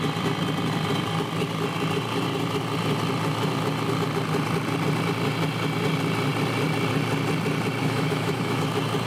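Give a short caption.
Yamaha Wave Raider 700 jet ski's 700 cc two-stroke twin engine idling steadily, on a test run after new engine mounts were fitted.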